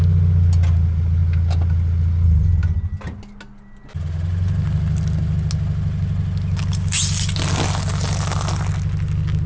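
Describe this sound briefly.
A car's engine runs with a steady low hum as the car creeps forward and its tyre rolls over a toilet-paper roll soaked in yellow liquid. After a short break the tyre crushes a pile of crackers.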